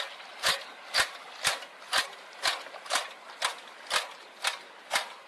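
Manual rice (paddy) transplanter clicking with each planting stroke as its forks set seedlings into the flooded mud, about two even clicks a second.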